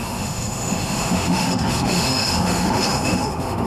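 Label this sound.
electric train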